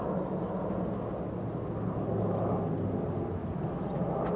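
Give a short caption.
Outdoor tornado warning siren sounding in the distance during its monthly test, swelling and fading several times under a loud, steady rumble.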